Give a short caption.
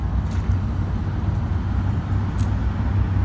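Steady low outdoor rumble.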